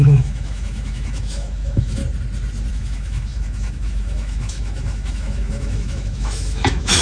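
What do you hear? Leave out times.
Wax-core coloured pencil scratching and rubbing on thick paper as shading is laid in. It is faint over a steady low hum.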